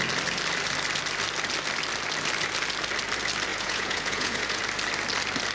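Studio audience applauding: a steady, dense patter of many hands clapping that dips just before the end.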